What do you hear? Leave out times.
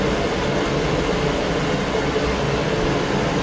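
Mondial A-08 electric fan heater running, its fan blowing a steady rush of air with a low hum.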